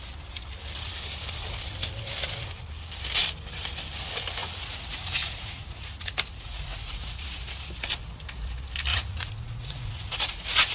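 Thin plastic masking sheet crinkling and crackling in irregular bursts as it is peeled off a freshly spray-painted car and bunched in the hands, with masking tape pulled away from the door; the loudest crackles come near the end.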